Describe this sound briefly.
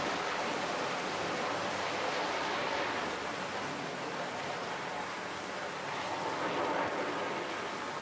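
Carrier flight-deck aircraft noise with wind buffeting the microphone, cut between several shots.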